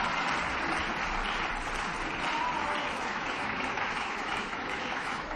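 Applause from members of parliament in a large plenary chamber: steady clapping that eases off slightly toward the end.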